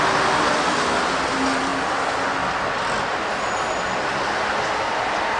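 Steady street traffic noise, an even rush with no pauses.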